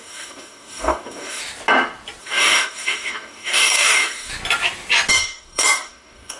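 Ceramic serving dish and its lid being handled by a toddler: scattered knocks and rustling, then two sharp clinks of lid and fork against the dish about half a second apart near the end. A child's short sung note trails off at the very start.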